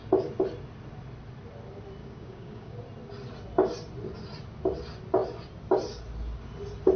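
Marker pen writing numbers on a whiteboard: about ten short strokes in small groups, with pauses between.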